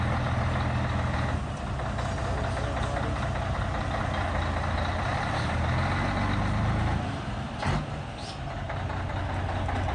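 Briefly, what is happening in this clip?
Scania 112 truck's diesel engine running steadily.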